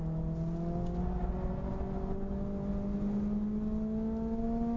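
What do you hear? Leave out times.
A Renault Clio 3 RS's 2.0-litre four-cylinder engine heard from inside the cabin under hard acceleration on a race track, its pitch climbing slowly and steadily.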